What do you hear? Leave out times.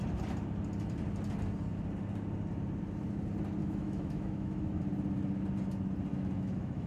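Road vehicle's engine and tyres heard from inside while driving, a steady low drone with faint light rattles now and then.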